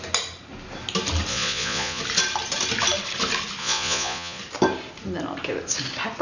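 Wire whisk beating sea salt into a liquid of eggs, tomato juice and white wine in a stoneware bowl: a rapid run of clinking strokes for about four seconds, then a single knock.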